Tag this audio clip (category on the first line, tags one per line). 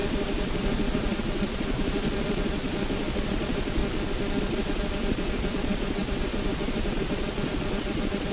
Soundscapes > Nature
alice-holt-forest
artistic-intervention
data-to-sound
Dendrophone
field-recording
modified-soundscape
natural-soundscape
nature
phenological-recording
raspberry-pi
sound-installation
soundscape
weather-data